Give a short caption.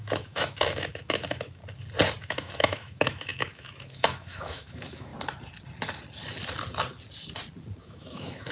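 Scissors cutting paper, a faint series of short, irregularly spaced snips.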